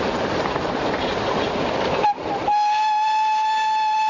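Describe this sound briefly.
Px48 narrow-gauge steam locomotive running along with a steady rumble and rattle.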